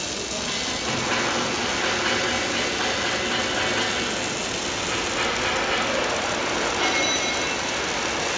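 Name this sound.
welding arc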